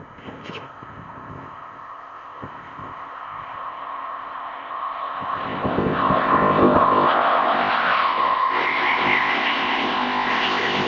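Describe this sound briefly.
Boeing 777 jet airliner climbing out at takeoff thrust and passing overhead.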